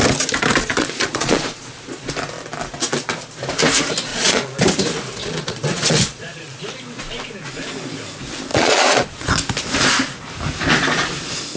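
Cardboard trading-card hobby boxes being handled, pulled from a case and set down on a table mat: scattered light scrapes and knocks, with one louder scrape or rustle about nine seconds in.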